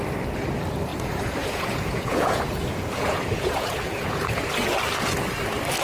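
Wind on the microphone over water lapping at a shore: a steady low rush with a few soft, short swells about two and a half, four and a half and five and a half seconds in.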